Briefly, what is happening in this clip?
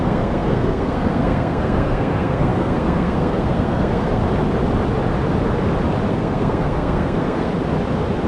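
Ocean surf breaking on a beach: a steady, even wash of noise that barely rises or falls.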